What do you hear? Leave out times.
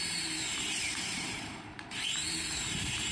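Small electric motors of a toy RC coaxial helicopter spinning its rotors with a high whine.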